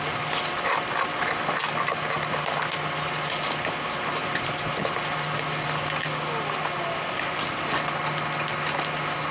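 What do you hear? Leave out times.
Scattered light clicks and taps of marble subway tiles and plastic tile spacers being handled and pressed into place on a wall, over a low steady hum.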